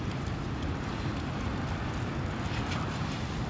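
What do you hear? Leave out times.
Street ambience in heavy snowfall: a steady low traffic rumble under a fine, crackling patter.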